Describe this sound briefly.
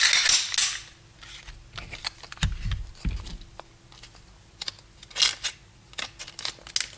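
Clicks and clatter of a Glock 34 Gen 5 pistol being reassembled by hand: the slide, barrel and recoil spring handled and the slide fitted back onto the frame.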